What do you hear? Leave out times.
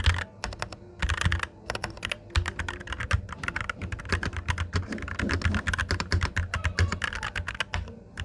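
Typing on a Shurikey Gear Hanzo 002 65% keyboard with Varmilo Sakura linear switches and doubleshot ABS keycaps: fast runs of keystrokes broken by short pauses.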